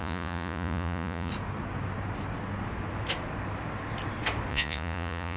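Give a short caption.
Steady hum of street traffic.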